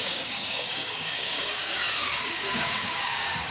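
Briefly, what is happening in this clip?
A steady, high hiss.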